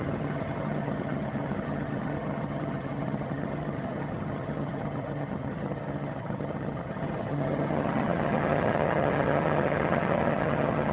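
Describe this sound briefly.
Jeep Cherokee XJ's 4.0L HO straight-six exhaust through a 26-inch Cherry Bomb glasspack muffler.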